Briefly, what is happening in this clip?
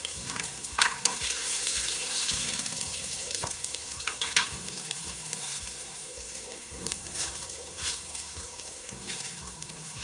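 Chopped ginger and black peppercorns frying in hot oil in a nonstick pan: a steady sizzle scattered with sharp pops and spatters.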